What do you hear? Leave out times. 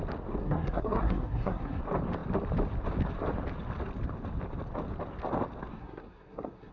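Mountain bike descending a wet, muddy forest singletrack: wind rushing over the camera microphone.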